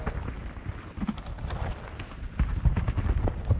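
Mountain bike riding down a rough dirt trail: tyres on the ground, the bike rattling and knocking over bumps, over a heavy low rumble. The louder knocks come in the second half.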